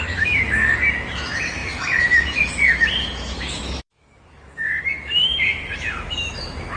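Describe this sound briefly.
Birds chirping and singing over a low rumble, as a looped ambience track.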